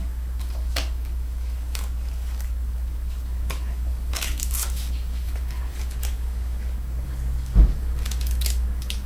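Football trading cards being handled and laid down on a table: scattered light clicks and slides, with one thump on the table about seven and a half seconds in, over a steady low hum.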